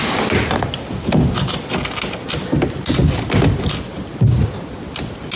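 Small metal hand tools clinking and tapping as a nylock nut on the kayak seat-frame bolt is tightened: irregular light clicks with a few dull knocks against the frame.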